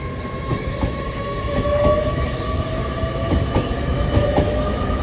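LNER Class 801 Azuma electric train moving out, its traction drive whining in two steady tones that climb slightly as it gathers speed, over a low rumble with scattered wheel clicks on the rail joints.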